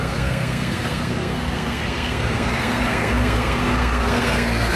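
Motor vehicle engines running: a steady low hum with hiss, growing louder toward the end.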